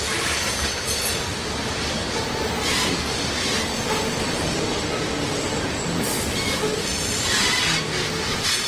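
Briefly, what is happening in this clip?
Freight train of covered hopper cars rolling past, a steady rumble and clatter of wheels on rail.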